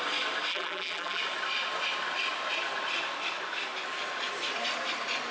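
An O-scale (1:43) model steam train running, with a rhythmic chuffing hiss about four beats a second over a steady high whine.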